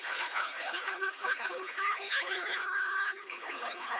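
Several people talking and chattering at once, with no clear words.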